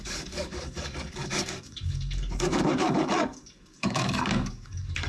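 Kitchen knife sawing through a grilled vegetable spring roll onto a plastic cutting board, making rapid rasping strokes that come in louder runs about midway and again near the end.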